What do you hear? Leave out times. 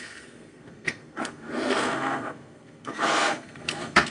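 Plastic toy figures being slid, turned and set down on a smooth tabletop: several separate scraping rubs, with a few sharp clicks.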